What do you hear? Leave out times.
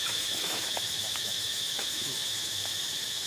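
Steady, high-pitched chorus of insects droning without a break, with a few light clicks scattered through it.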